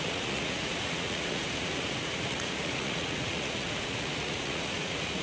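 Steady rush of river water, dropping away shortly before the end.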